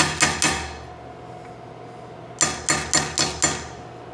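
Light hammer taps on a metal block held against a steel underlug, driving it sideways into its dovetail on a rifle barrel to center it. Three quick taps, a pause of about two seconds, then five more, each with a short metallic ring.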